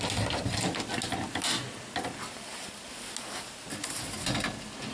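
Scattered clicks, taps and rustles of handling around glass terrariums, the loudest tap about one and a half seconds in.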